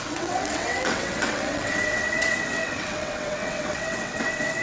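Electric power wheelchair's drive motors whining as it pulls away, the pitch rising over about the first second and then holding steady, with a couple of light clicks.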